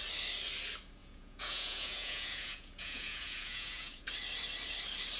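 Aerosol can of Carlini cooking spray hissing in four bursts with short breaks as it coats the inside of a metal cake pan.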